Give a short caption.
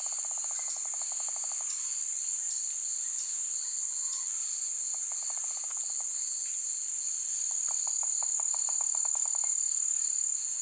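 Insect chorus.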